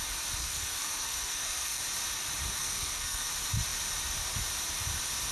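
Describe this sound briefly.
Steady, even hiss.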